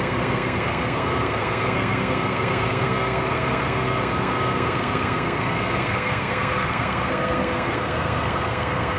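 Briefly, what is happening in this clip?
Steady mechanical hum of a running machine, with a few thin, steady high tones over it.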